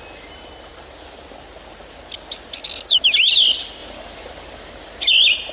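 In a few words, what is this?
songbird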